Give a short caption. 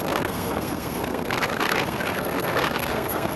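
Wind rushing and buffeting over the microphone of a moving motorcycle, with road and engine noise underneath.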